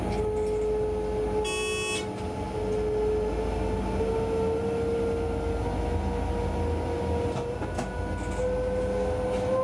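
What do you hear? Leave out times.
Class 185 electric locomotive's traction converters and motors whining as the freight train gathers speed, the whine rising slowly in small steps, heard from the cab.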